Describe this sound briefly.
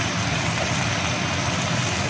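Green beans and carrots frying in a wok on a stove: a steady low rumble from the burner under a soft hiss of frying, with a few faint light clicks.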